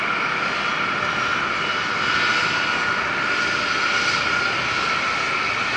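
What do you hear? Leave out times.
Airbus A320 jet engines running at taxi power: a steady whine over a rushing noise, slowly growing louder as the airliner taxis closer.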